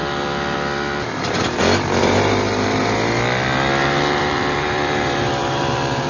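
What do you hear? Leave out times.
Vintage snowmobile's two-stroke engine running at steady speed while under way.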